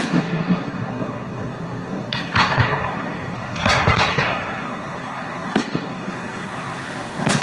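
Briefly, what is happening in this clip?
Fireworks display.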